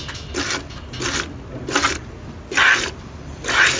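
Cow hand-milked into a plastic bucket: streams of colostrum squirt into the pail in about seven short spurts, unevenly spaced half a second to a second apart.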